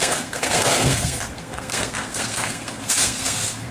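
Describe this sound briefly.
Plastic shipping mailer and its inner wrapping crinkling and rustling in irregular crackly bursts as a boxed TV box is tugged and slid out of the bag.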